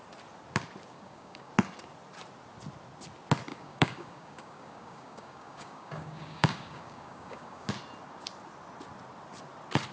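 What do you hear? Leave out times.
A basketball bouncing on asphalt.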